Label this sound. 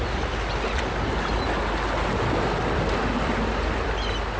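waves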